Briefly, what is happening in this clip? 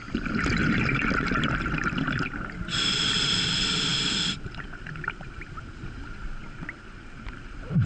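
Scuba diver breathing through a regulator.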